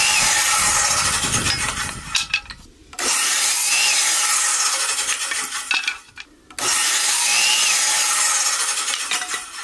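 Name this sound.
miter saw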